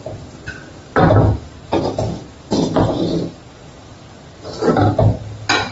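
About five short, soft knocks and plops, spaced unevenly. A metal spatula touches a non-stick frying pan, and small pieces of shaped chhena (rasmalai dough) drop into the water in it.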